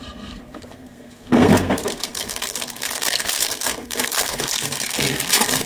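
Plastic-foil trading card pack wrapper being torn open and crinkled by gloved hands, a dense crackle starting sharply a little under one and a half seconds in.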